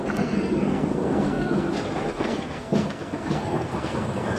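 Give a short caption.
Atlet electric reach truck lifting pallets off a lorry: motor whines that glide up and down over steady rattling and clattering knocks.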